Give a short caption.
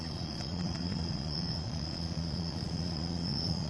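Crickets chirping in a steady high trill.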